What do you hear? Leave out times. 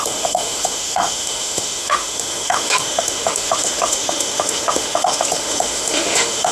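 Wooden pestle pounding ginger and garlic in a mortar.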